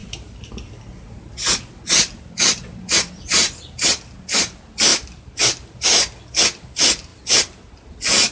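Aerosol spray can giving a quick run of about fourteen short squirts, roughly two a second, the last one longer. The spray is soaking a homemade scouring-pad air filter for a chainsaw.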